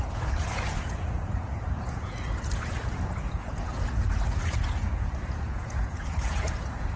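Wind buffeting the microphone, with small river waves lapping on a stony shore and swelling about every two seconds.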